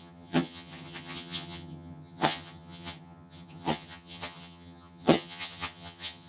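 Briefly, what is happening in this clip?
Nunchaku swung fast, whooshing through the air.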